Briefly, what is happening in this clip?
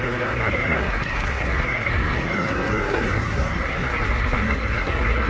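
Freefall wind rushing over the microphone of a skydiver's camera: a steady, unbroken noise with a faint steady whistle in it.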